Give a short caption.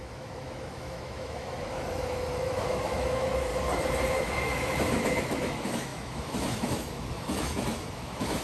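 Freight train of container wagons passing at speed. The noise rises as it approaches.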